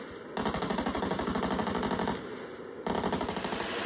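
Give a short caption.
MG-42 machine gun firing at a very fast rate.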